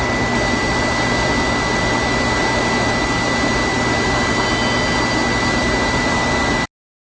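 Steady hiss with a low hum and a faint, thin, high steady tone, which cut off abruptly to silence near the end.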